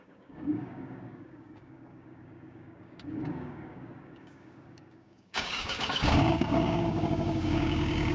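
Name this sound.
car engine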